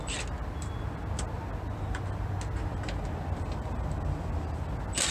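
Cordless power tool with an extension run in two short bursts, at the start and about four and a half seconds in, backing out the transmission pan bolts. Scattered faint ticks fall between the bursts.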